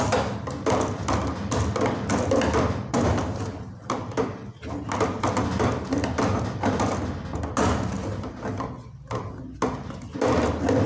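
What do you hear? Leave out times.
A wooden stirring stick scraping and knocking against an aluminium pot as yam-flour paste for amala is mixed and turned, in quick irregular strokes with a few brief pauses.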